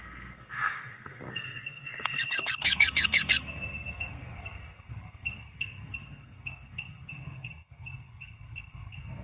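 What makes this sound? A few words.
parakeet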